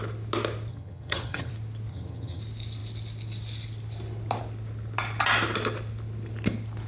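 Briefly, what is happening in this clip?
Slime and toppings being handled in a glass dish: scattered sticky pops, clicks and taps.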